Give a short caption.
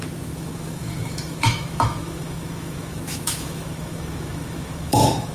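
A cork being drawn from a wine bottle with a lever corkscrew: a few small clicks and creaks as the corkscrew works into the cork and levers against the bottle.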